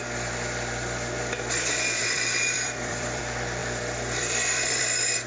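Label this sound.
bench grinder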